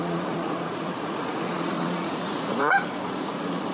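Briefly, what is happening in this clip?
A Canada goose honking.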